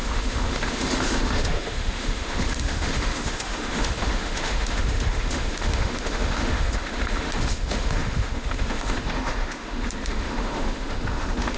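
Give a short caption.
Mountain bike ride heard through an action camera's microphone: steady wind rumble on the mic, with tyres rolling over a rocky dirt trail and scattered clicks and rattles from the bike.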